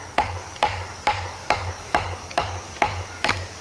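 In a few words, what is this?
wooden mallet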